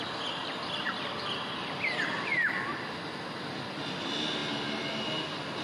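Bird calls: several short whistled notes that slide sharply downward, the loudest pair a little past two seconds in, over a steady rushing background noise.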